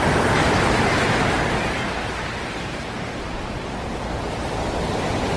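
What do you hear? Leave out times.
Ocean surf on a beach: waves break and wash in.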